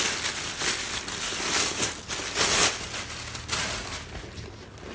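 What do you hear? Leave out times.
Plastic courier mailer and clear plastic wrapping crinkling as they are handled and pulled open by hand.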